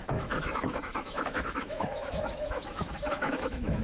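Dog panting close by, with a few short scattered knocks and scuffs.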